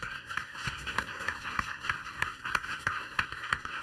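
Audience applause: many pairs of hands clapping irregularly, starting abruptly and keeping up steadily, in welcome of a panellist just introduced.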